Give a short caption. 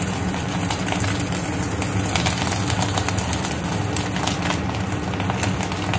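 Hot oil sizzling and crackling in an aluminium kadai as fish-roe fritters deep-fry.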